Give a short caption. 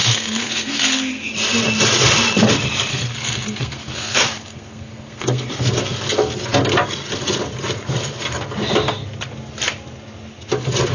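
Plastic bags and newspaper rustling and crinkling in irregular bursts as a bundle of long beans is pulled out of a fridge vegetable drawer and handled, over a low steady hum.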